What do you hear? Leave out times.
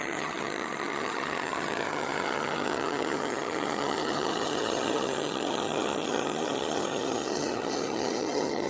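Handheld butane gas torch burning with a steady rush of flame while it is passed over a tortilla to toast and char it.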